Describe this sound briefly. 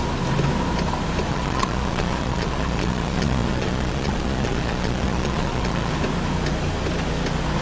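Light, irregular ticking of raindrops on the car's windshield and roof over a steady low hum inside the car's cabin.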